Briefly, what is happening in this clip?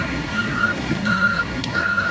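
A heavy road-construction machine's engine running steadily.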